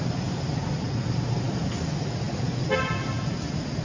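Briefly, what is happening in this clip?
A steady low rumble, like a running motor.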